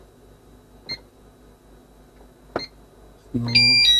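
Pyronix Enforcer alarm keypad beeping as its keys are pressed: three short high beeps spaced about a second or more apart, then a louder, longer beep near the end.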